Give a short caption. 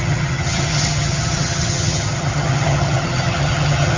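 Kansas City Southern diesel freight locomotive approaching, a steady low engine rumble that grows louder as it nears; the last of its horn cuts off just as it begins.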